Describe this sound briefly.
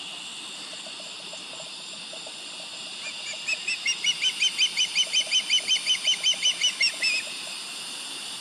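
Juvenile osprey calling.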